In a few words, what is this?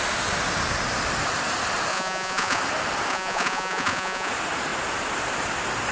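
waterfall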